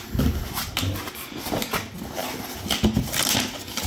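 Hands handling a cardboard parcel and crinkling the plastic document pouch taped to it: irregular rustles, scrapes and small knocks, loudest about three and a half seconds in.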